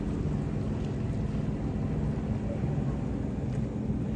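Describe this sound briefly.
Boat engine running close by.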